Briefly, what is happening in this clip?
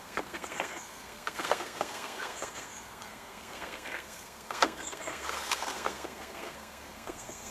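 A ČD CityElefant (class 471) double-deck electric multiple unit approaching.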